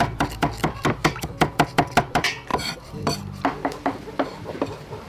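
Steel cleaver chopping on a round wooden chopping block, mincing with quick, even strikes about five a second. It pauses briefly about two and a half seconds in, then chops on for another second or two.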